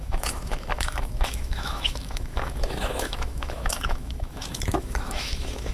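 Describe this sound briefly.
A cheese-topped pizza slice bitten and chewed close to the microphone, a dense, irregular run of short clicks and mouth noises.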